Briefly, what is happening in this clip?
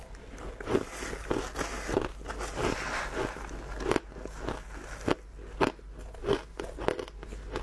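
Crushed ice being bitten and chewed close to the microphone: a steady run of irregular crisp crunches.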